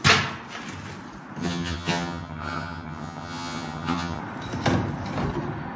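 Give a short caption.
Several sharp knocks and scrapes from someone moving about and handling metal switchgear in a small room.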